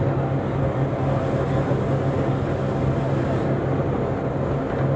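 Steady running noise inside a moving 800 mm gauge rack-railway railcar: an even rumble with a constant low drone.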